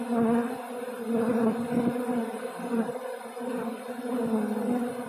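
Dense buzzing of a mass of honey bees at a hive entrance during robbing, a strong colony raiding a weak one for its honey. A steady drone that wavers in pitch, with the odd bee passing close.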